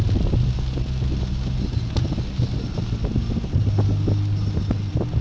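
Inside a car driving through a heavy rainstorm: a steady low engine and road hum, with rain pattering irregularly on the car's body and windshield.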